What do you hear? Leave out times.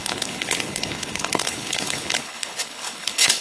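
Open wood fire of branches crackling, with many sharp pops and snaps at irregular intervals.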